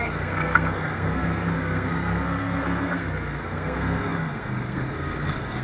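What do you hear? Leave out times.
Jet boat engine running hard under way, its pitch rising and falling with the throttle.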